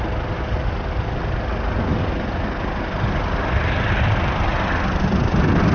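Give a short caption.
Boeing 737's twin turbofan jet engines at taxi power as the airliner rolls past.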